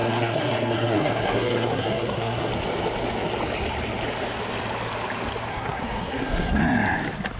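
Creek water running: a steady, even rush. A short vocal sound comes about seven seconds in.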